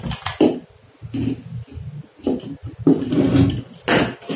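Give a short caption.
Hard plastic parts of a stand fan knocking and clattering as they are handled and fitted together: a round black plastic base and a blue plastic pole. A series of irregular sharp knocks, several loud ones scattered through.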